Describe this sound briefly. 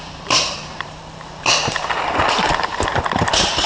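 Sharp pops of paintball markers firing.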